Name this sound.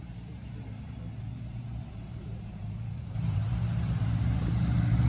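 vehicle engine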